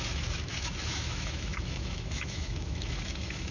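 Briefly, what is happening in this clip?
Steady low hum inside a parked car's cabin, with a paper napkin rustling and a few small clicks.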